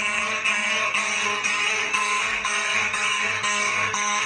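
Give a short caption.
Several Simplex 4903 electromechanical fire alarm horns sounding together on march time.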